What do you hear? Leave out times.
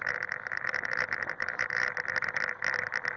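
Motorbike engine running at a steady speed on a camera mounted to the bike, with frequent short knocks and rattles from riding over a rough, stony dirt track.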